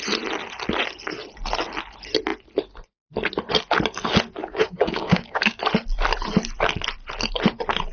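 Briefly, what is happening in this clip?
Close-miked eating sounds.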